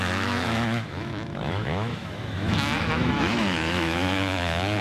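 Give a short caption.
Several 250 cc motocross bikes running on a dirt track, their engines overlapping and revving up and down continuously as the riders accelerate and shift.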